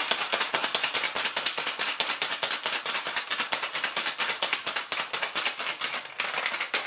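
A cocktail shaker being shaken hard by hand, its contents rattling against the sides in a fast, even rhythm of sharp clicks that stops near the end.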